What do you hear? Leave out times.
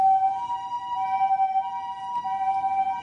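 Japanese ambulance's two-tone hi-lo siren ("pii-poo"), alternating between two steady pitches, sounding as the ambulance sets off on an emergency run.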